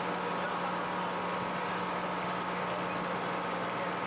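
Motorboat engine running steadily, an even drone that does not change.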